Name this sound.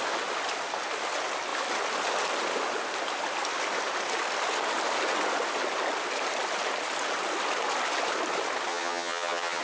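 water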